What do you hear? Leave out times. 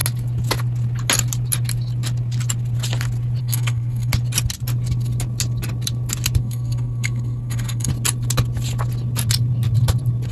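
LEGO bricks clicking and clattering as hands press plastic pieces together and pick through loose parts on a table: irregular sharp clicks.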